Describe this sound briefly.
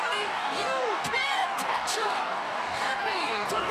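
Football stadium crowd cheering loudly throughout a long touchdown run, with many voices shouting and whooping over the steady roar.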